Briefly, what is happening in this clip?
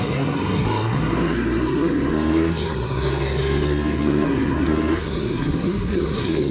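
YCF SM 190 Daytona pit bike's single-cylinder four-stroke engine heard from on board, revving up and dropping back over and over.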